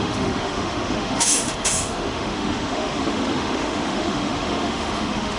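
Car driving on a wet highway in heavy rain: a steady rumble of tyres and rain noise, with two brief sharp sounds half a second apart about a second in.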